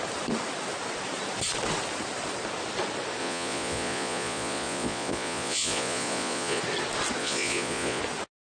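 Steady hiss with sharp plastic clicks and knocks from a printhead and its cleaning tube being handled, the two loudest about one and a half and five and a half seconds in and a run of small clicks near the end; the sound then cuts off abruptly.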